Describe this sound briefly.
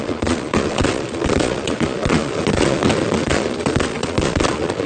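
Massed fireworks going off at once.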